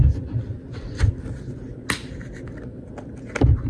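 Handling noise from a plastic yogurt cup being opened close to the microphone: four sharp clicks and knocks, spaced about a second apart.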